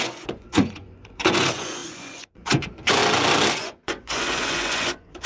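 DeWalt 20V cordless impact driver hammering out fender bolts in a string of bursts, the longest about a second each, with short pauses between.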